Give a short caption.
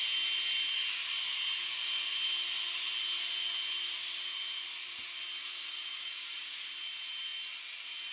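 The small vacuum motor of a homemade robot vacuum cleaner runs steadily, a loud, even rush of air with a thin, high-pitched whine over it.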